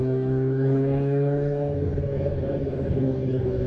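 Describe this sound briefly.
Straight-piped sport bike engine running loud while riding.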